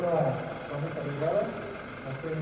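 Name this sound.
male voice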